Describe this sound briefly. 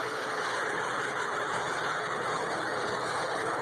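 Caterpillar excavator's diesel engine running steadily as its bucket tears into a wooden house, with repeated cracking, crunching and splintering of timber and siding.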